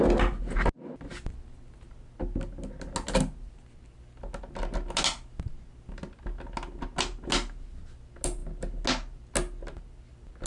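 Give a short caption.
Small magnetic balls clicking and snapping together as they are set into rows, in quick runs of sharp clicks.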